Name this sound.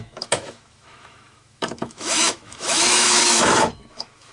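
cordless drill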